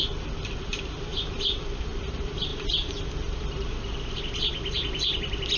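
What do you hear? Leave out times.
House sparrows chirping.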